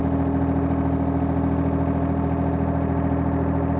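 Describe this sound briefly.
John Deere compact tractor's engine running steadily at low speed.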